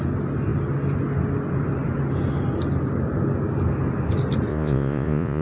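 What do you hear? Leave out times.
Fishing tackle being handled.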